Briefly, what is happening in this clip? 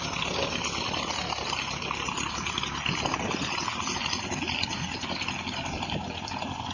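Boat engine running steadily, a low continuous hum.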